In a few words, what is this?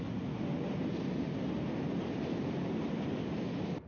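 train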